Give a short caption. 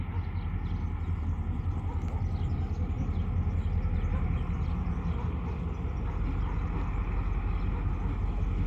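EMD GL18B diesel locomotive hauling a passenger train, its engine drone growing steadily louder as it approaches and draws alongside.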